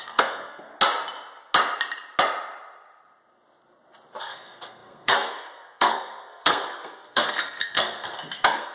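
Claw hammer blows breaking up a bathroom sink counter and its fittings, each a sharp crack with a short ring. There are about five quick blows, a pause of nearly two seconds, then about seven more.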